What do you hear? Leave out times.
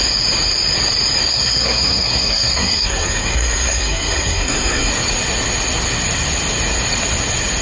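Night chorus of crickets and other insects: several steady trills at different pitches over a fast, even high-pitched pulsing.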